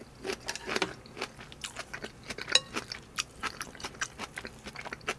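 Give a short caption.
Close-miked chewing of food: faint, irregular wet mouth clicks and soft crunches, with a few louder bites.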